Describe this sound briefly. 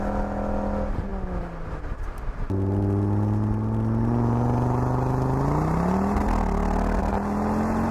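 Car engine and exhaust running under changing throttle.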